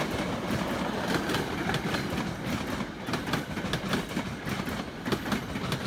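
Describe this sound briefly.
Passenger train passing close by, its wheels clicking rapidly over the rail joints.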